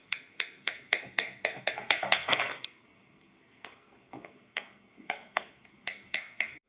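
Kitchen knife sawing through a baked lasagna in a glass dish, with a sharp click on each stroke at about four a second. The clicks pause for about a second and a half in the middle, then start again.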